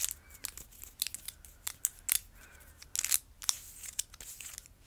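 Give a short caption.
Long acrylic nails tapping and clicking against one another close to a microphone: quick, irregular clicks in flurries.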